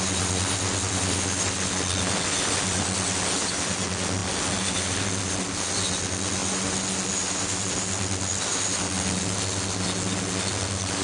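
Ultrasonic cleaning tank running with its liquid-circulation system: a steady hum with a hiss of cavitating liquid over it and faint high whines.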